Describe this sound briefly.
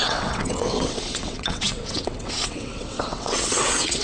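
Close-miked eating sounds: chewing and slurping of instant noodles, with small scattered clicks of chopsticks and mouth noises.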